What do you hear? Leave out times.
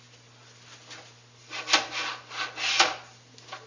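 Giffin Grip disc being pressed, shifted and turned on a pottery wheel head.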